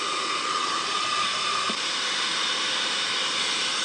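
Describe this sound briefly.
Forge air blower running with the fire, a steady rushing hiss with a faint hum.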